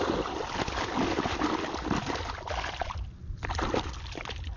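Shallow muddy water splashing and sloshing as a bamboo plunge basket is worked down into it and hands grope through its top after a snakehead fish. The splashing is dense at first, eases briefly about three seconds in, then comes back as separate splashes.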